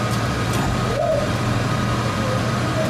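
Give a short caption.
Steady kitchen hum while roasted chiles and onion are lifted by hand off a griddle pan into a plastic blender jar.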